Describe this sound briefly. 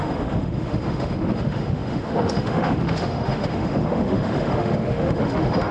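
Fowler B5 steam road locomotive moving slowly past, its engine and gearing running with a steady rumble and many small clanks and clicks, and an iron-wheeled wooden trailer rolling over brick paving behind it.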